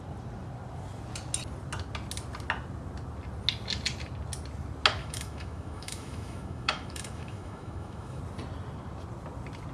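Small hand tool clicking and tapping on the bolts as the oil-pump block-off plate is bolted onto a Yamaha PW50 engine. The clicks are irregular, bunched in the first seven seconds, with the loudest about five seconds in, over a low steady hum.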